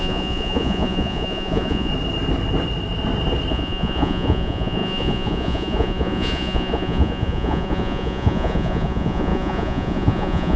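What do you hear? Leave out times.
Passenger train running along a curving line, heard from a car's open platform: a steady rumble of wheels on the rails.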